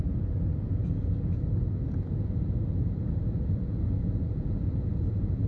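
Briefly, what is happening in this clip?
Steady engine and airflow roar inside the cabin of an Airbus A320 airliner climbing out after takeoff, heaviest in the low end, with a faint steady hum above it.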